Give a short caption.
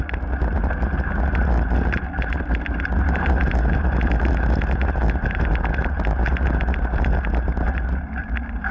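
Mountain bike rolling along a dirt and gravel trail: a steady rumble of tyres and riding noise with frequent small clicks and rattles over stones, briefly quieter a few times.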